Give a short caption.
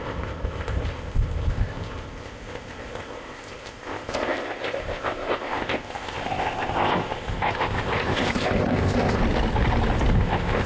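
Mountain bike riding a rough dirt cross-country trail, heard from an on-board camera: wind buffets the microphone over tyre noise and many short rattles and knocks.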